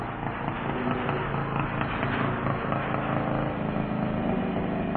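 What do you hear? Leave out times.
29cc two-stroke gas engine of a 1/5-scale HPI Baja 5T clone RC truck running and being revved.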